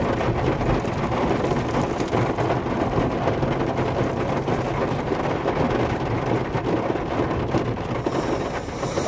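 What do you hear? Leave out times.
Heavy rain pattering steadily on a parked car's roof and windshield, heard from inside the cabin.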